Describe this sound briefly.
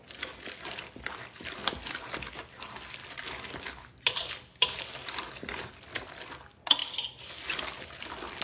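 A gloved hand mixing mayonnaise-dressed pasta salad in a stainless steel bowl: continuous wet squelching and stirring, with a few sharp knocks against the metal bowl.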